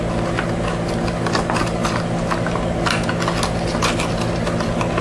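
Light, scattered clicks and taps of small washi tape rolls being handled on a table, over a steady low hum.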